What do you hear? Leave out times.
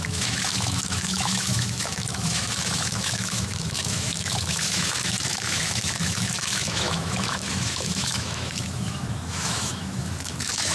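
A soft sand-cement block crumbled by hand into a basin of water: gritty crunching and crackling as it breaks.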